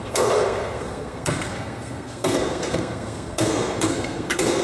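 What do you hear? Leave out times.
Irregular sharp clicks and clacks of draughts pieces being set down on boards and clock buttons being hit during blitz play.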